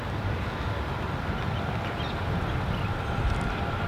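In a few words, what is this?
tram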